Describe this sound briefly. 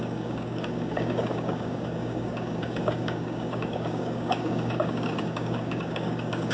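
Single-serve drip coffee maker brewing after being switched on: scattered small clicks and pops over a low steady hum.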